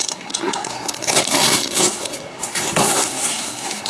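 Box cutter slicing the packing tape on a cardboard box, with scraping and a run of small clicks and taps; the two sharpest come about two and three seconds in.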